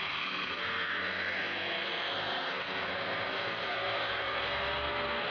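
A small engine revs up, its pitch rising over about a second, then runs steadily at high speed.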